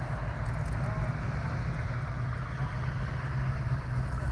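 Classic car engines running at low speed as the cars drive slowly past, a late-1960s Ford Mustang coupe closest; a steady low rumble.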